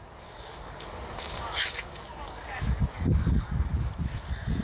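Footsteps on grass coming toward the microphone as a run of irregular low thuds in the second half, after a single sharp click about one and a half seconds in, over a low steady rumble.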